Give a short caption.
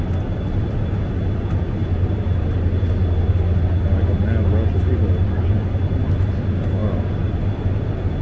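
Steady low hum of a KTX high-speed train standing at the platform, with the voices and footsteps of passengers walking along it.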